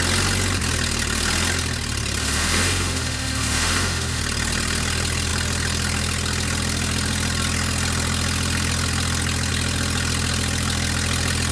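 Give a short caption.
Hercules HXD six-cylinder engine from a 1943 Brockway C666 idling steadily on its first run after restoration.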